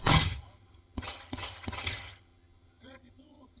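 A loud gunshot about a third of a second in, close on the heels of another shot just before, on a cowboy action shooting stage that ends fifteen rounds clean. A few much quieter short cracks follow over the next second, then faint voices near the end.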